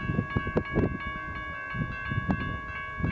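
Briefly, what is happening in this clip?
Railroad grade-crossing bell ringing steadily in rapid repeated strikes, the warning that a train is approaching the crossing. Underneath is an irregular low gusty rumble.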